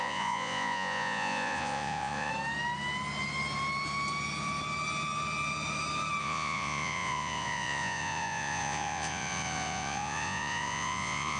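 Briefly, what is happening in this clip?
Fire truck siren wailing, heard from inside the cab.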